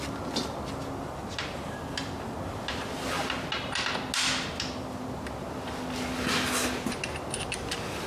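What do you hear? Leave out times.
Scattered metallic clicks and knocks of a hex key working loose the drain plug of a CVT transmission pan.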